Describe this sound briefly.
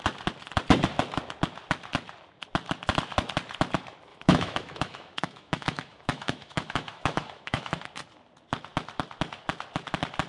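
Batteria alla napoletana: a ground battery of firecrackers strung along a rope line, going off in a rapid, continuous chain of bangs.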